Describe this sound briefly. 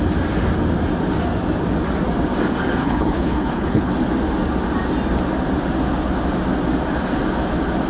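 Inside a former Hibiya Line electric train car as it slows into a station and stops.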